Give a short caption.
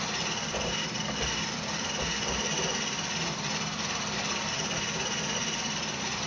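Handheld stick (immersion) blender running steadily in a tall cup, whipping milk, brewed coffee and vanilla into a frothy whipped coffee.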